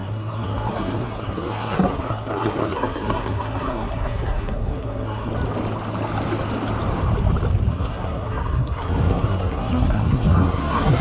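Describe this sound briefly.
Beach ambience: waves washing ashore, with wind buffeting the microphone in gusts, over a steady low hum.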